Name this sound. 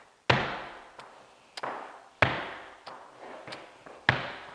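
footsteps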